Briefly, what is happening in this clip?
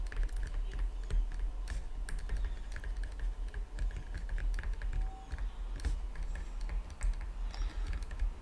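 Pen stylus tapping and clicking against a tablet screen in short, irregular strokes while handwriting, over a steady low hum.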